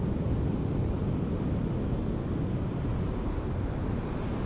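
Wind buffeting the microphone over the steady wash of surf breaking on the beach, an even, unbroken rush heaviest in the low range.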